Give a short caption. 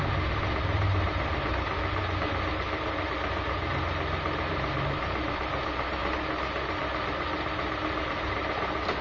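Multifunction sewing machine running steadily as its needle stitches an embroidery fill into hooped fabric.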